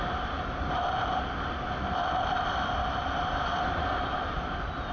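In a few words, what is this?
wind noise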